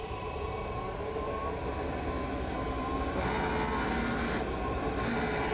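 Dual-head DTF printer's cleaning mechanism running during a head-cleaning cycle: a steady motor sound with a thin high tone starts just after the beginning, and two louder noisy spells of about a second each come in the second half.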